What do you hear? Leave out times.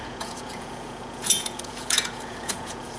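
Scattered metallic clicks and clinks of a steel brake caliper spring clip being worked into place under tension on the caliper, at irregular intervals.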